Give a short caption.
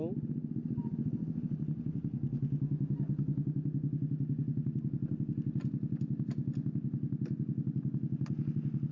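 Mobilete moped's small four-stroke engine running under way, its pitch rising and falling several times as the rider opens and closes the throttle.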